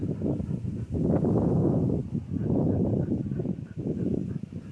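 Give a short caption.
Wind buffeting the phone's microphone in strong gusts.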